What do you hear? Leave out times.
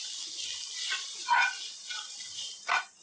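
Kitchen tap running into a sink.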